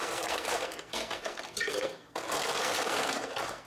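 Ice cubes clattering as they are scooped by hand from a plastic tub and dropped into a glass pitcher of sangria, in two long bursts with a short pause about two seconds in.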